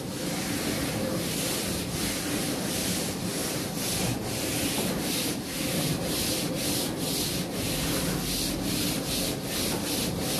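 Blackboard duster wiping chalk off a chalkboard in quick back-and-forth strokes, about two to three scratchy rubs a second.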